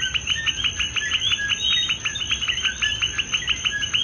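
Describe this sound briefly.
A chorus of coquí frogs calling over and over: dense, rapid chirping with scattered short call notes, over a steady high-pitched insect tone.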